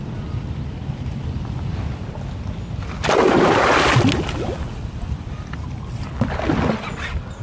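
A loud splash of water about three and a half seconds in, lasting about a second, followed by a weaker splashing sound near the end.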